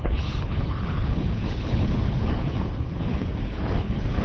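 Wind buffeting the GoPro microphone as the horse gallops cross country, a steady low rumbling rush.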